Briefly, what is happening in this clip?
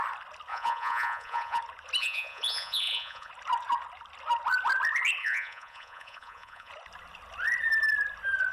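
White-rumped shama (murai batu) singing: a series of loud whistled phrases with rising and falling glides, separated by short pauses.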